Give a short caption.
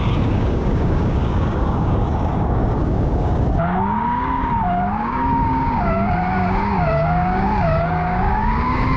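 Ferrari 488 Pista's twin-turbo V8 revving hard through drifts, with tyre squeal and heavy wind noise on the car-mounted microphone.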